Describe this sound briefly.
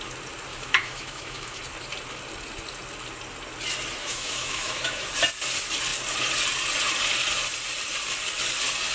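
Chopped tomatoes and green chillies sizzling in hot oil with fried onions in a metal pot while a spatula stirs them.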